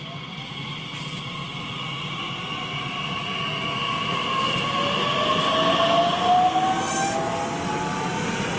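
Bombardier Talent 2 electric multiple unit (DB class 1442) pulling away and accelerating, its traction motors whining in several tones that rise steadily in pitch as the train grows louder.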